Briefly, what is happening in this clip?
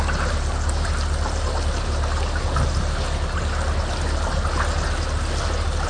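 Water rushing and splashing along the hull of a moving boat as it cuts through the lake, over a steady low rumble.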